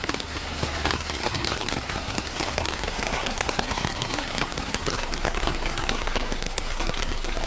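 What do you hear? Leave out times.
Heavy tropical rain pouring down in a steady hiss.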